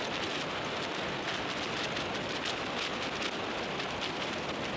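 Wind buffeting the microphone of a camera held at arm's length by a tandem skydiver descending under an open parachute: a steady, loud rush of noise.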